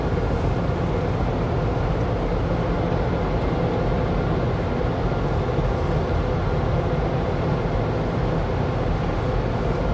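Automatic tunnel car wash heard from inside the car's cabin: a steady low rumble of water spray and wash machinery on the car body, with a lighter hiss above it.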